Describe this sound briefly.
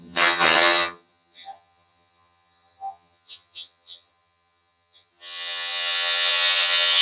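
Angle grinder with an abrasive cutoff disc cutting through a chrome steel motorcycle fork tube.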